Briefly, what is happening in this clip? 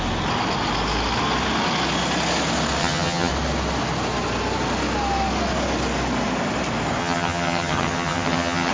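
Articulated city bus passing close at low speed.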